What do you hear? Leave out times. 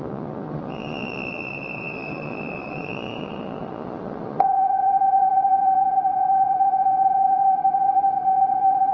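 Shinkansen train running on the Tohoku Shinkansen with a steady rushing noise.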